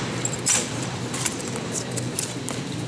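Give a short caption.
Drill rifles being slapped, spun and caught, with boot heels striking a concrete floor.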